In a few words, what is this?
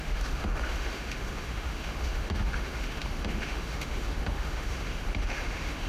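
kayak paddle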